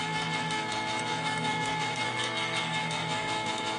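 Electric countertop can opener running steadily, its motor humming at an even pitch as it turns the can and cuts around the lid.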